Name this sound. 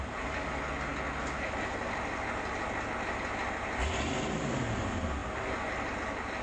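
diesel engine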